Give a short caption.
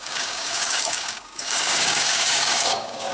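Carriage of a Singer SK 280 double-bed knitting machine run across the needle beds from left to right, knitting a row of the 1x1 rib cast-on: a rattling whir in three pushes.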